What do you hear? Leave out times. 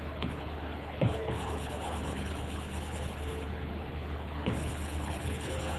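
Stylus tip tapping and sliding on the glass screen of an iPad Pro in short painting strokes.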